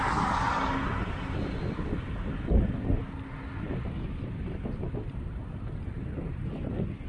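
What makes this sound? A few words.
car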